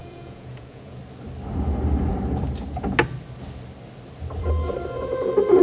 in the metro
captation : C411 PP AKG Vibration Pickup on the Window / Zoom H4n